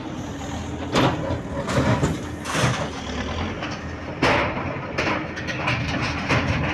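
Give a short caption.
Manitou TLB 844S backhoe loader running while its bucket smashes through a masonry wall.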